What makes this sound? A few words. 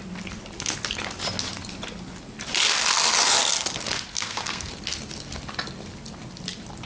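plastic film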